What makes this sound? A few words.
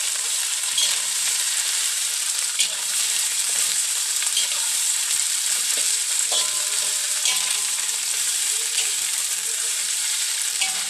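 stir-frying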